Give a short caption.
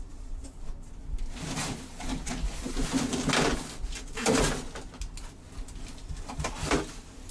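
Trading card packs and cards being handled: wrappers rustling and cards shuffling, in several short bursts.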